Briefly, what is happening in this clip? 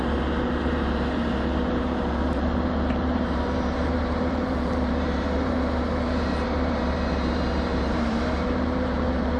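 Crawler excavator's diesel engine running steadily with a low rumble.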